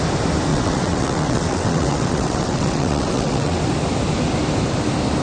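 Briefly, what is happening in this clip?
Waterfall and river water rushing over rocks: a steady, even roar of water.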